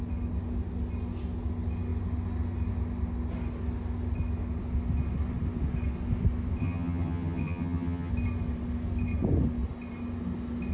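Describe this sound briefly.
Metra MP36PH-3S diesel locomotive No. 404 running light.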